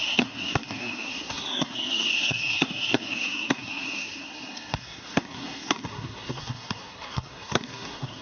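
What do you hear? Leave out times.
Aerial fireworks going off.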